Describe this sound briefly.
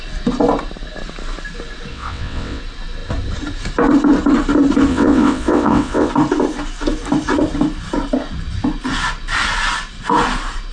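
Long thin wooden rolling pin rolling and knocking on a round wooden board as thin flatbread dough is rolled out.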